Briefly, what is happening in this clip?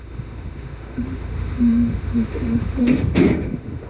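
Mecalac 12MX wheeled excavator's diesel engine running steadily while it loads soil. Irregular knocks and bangs come as loads of soil and the bucket strike the metal tipper trailer.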